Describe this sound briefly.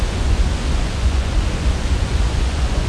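Steady roar of a large waterfall: a continuous rush of falling water with a heavy, deep rumble underneath.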